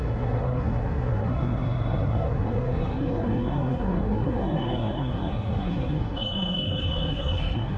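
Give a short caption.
Riding a Yamaha R15M motorcycle in city traffic: the single-cylinder engine runs under a steady rush of wind and road noise.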